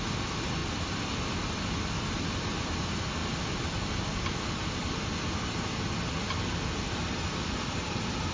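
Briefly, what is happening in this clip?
Steady low rumble with an even hiss inside a parked semi-truck's cab: the truck's diesel engine idling with the cab fan running.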